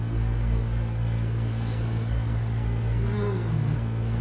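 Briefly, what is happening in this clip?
A steady low mechanical hum, such as a room air-conditioning unit or fan, runs without change. Over it are a few faint clicks and chewing sounds of someone eating with a wooden utensil from a plastic tub.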